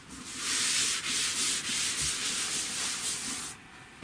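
Cloth scrubbing chalk writing off a chalkboard: a hissing rub for about three seconds that swells and dips with each wiping stroke, then stops, followed by a short tap near the end.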